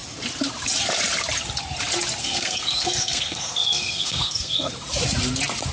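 Wet squelching, slapping and small splashes of hands grabbing live eels out of mud and dropping them into bowls and a water-filled clay pot. There is one louder slap about a second in.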